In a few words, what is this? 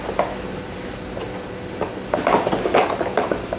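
plastic toy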